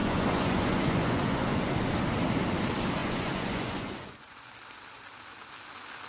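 Ocean waves sleep-sound recording playing as a steady rush of surf. About four seconds in it switches abruptly to a quieter recording of rain pattering on a tent.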